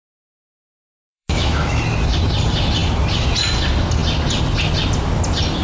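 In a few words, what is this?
forest ambience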